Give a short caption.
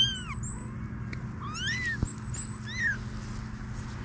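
Very young kittens mewing: four short, high-pitched mews, each rising and falling in pitch.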